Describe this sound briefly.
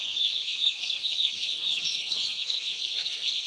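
A large flock of day-old chicks peeping together: a dense, continuous chorus of high-pitched chirps with no pauses.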